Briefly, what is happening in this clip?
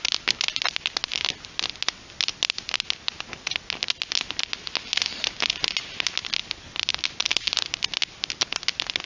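Small teepee fire of split green western red cedar heartwood crackling and popping.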